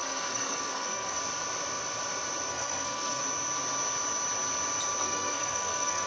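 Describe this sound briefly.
Hafco HM-54GV milling machine running with a steady high whine while an end mill trims the edge of an aluminium block as the table is fed across.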